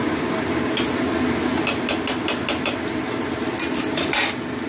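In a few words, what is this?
stirring pot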